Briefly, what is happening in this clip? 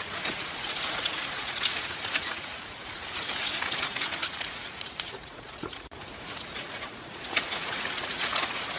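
Dry leaves and twigs rustling and crackling as branches are pulled and undergrowth is pushed through.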